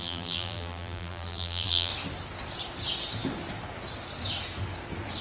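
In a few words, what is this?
bird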